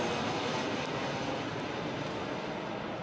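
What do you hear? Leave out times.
Boeing 737 twin-jet airliner flying low on its landing approach, just past overhead: a loud, even jet roar that slowly fades as it moves away.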